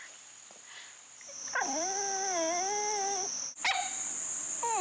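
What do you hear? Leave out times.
Italian greyhounds whining, howling and giving a few sharp, loud barks, in a string of short edited bits.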